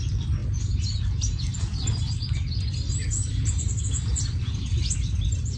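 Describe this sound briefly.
A mixed flock of aviary finches chirping and twittering with many short, high calls, over a steady low rumble.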